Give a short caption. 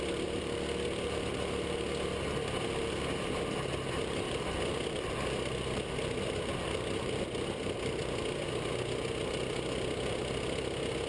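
Mini sprint kart engine running continuously, heard close up from the cockpit.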